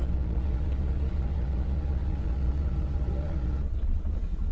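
Pickup truck driving, a steady engine and road rumble; about four seconds in the sound changes abruptly to a deeper rumble.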